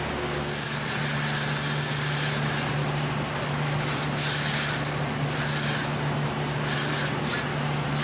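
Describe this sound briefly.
A shop rag rubbing over a new brake rotor in repeated bursts of wiping strokes, cleaning the protective oil off its surfaces. A brief whir comes first as the rotor's retaining screw is driven in.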